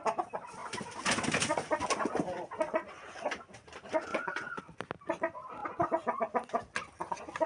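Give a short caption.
Pama chickens in a pen: hens clucking continually.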